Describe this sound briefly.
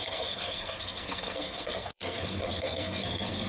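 Egg yolks and sugar being beaten by hand in a plastic bowl.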